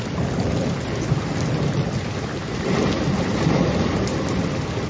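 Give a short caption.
Steady rain falling.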